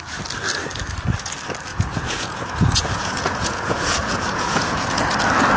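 Footsteps on a footpath, a string of uneven knocks at walking pace, with the noise of passing traffic swelling near the end.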